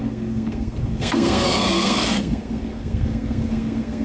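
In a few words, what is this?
drill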